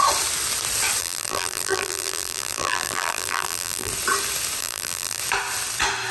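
Diced red onions sizzling in oil in an aluminium pan while a metal utensil stirs and scrapes them across the pan bottom, with irregular scraping strokes and clinks over a steady frying hiss.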